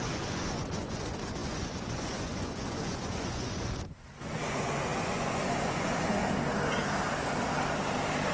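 Wind rushing over the microphone with road noise from a car driving at freeway speed. About halfway through the sound drops out briefly, then a steady low engine hum runs under the road noise.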